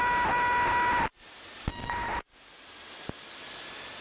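Light-aircraft cockpit noise picked up on the headset intercom: a steady hiss with a thin high whine that cuts out abruptly about a second in and again about two and a half seconds in, then comes back as a quieter hiss that slowly grows louder.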